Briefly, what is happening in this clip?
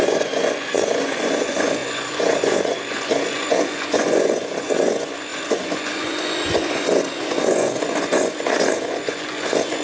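Handheld electric mixer switched on and running with its beaters in a stainless steel bowl, creaming butter and sugar for a cake batter.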